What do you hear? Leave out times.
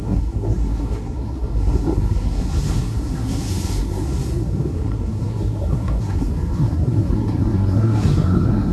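A car being driven.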